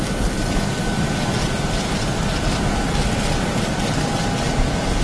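Steady roar of a parked jet airliner running on the apron, with a thin, steady whine over the rumble.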